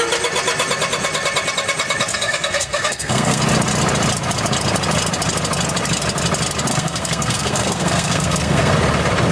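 Cessna 152's Lycoming O-235 four-cylinder aircraft engine being started: a rapid pulsing chatter as the starter cranks it, then about three seconds in the engine catches and runs steadily with a deeper, fuller sound.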